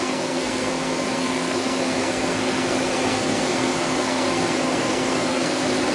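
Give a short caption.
Steady whirring drone of an electric motor moving air, with a constant hum running through it.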